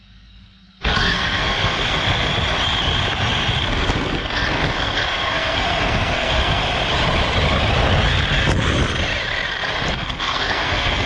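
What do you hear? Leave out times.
RC car driving.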